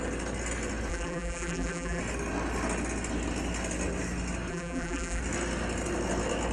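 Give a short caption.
HO-scale brass model 4-6-6-4 Challenger steam locomotive running along the track: faint steady whir of its can motor and drive gearing.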